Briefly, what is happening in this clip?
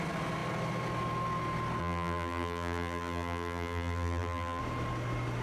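Diesel engines of big-rig semi tractors, among them a long-hood Peterbilt, idling and running at low speed as they manoeuvre. The sound is steady and loud.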